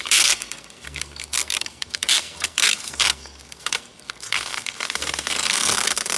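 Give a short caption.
Masking tape being pulled off its roll: a string of sharp crackling rips.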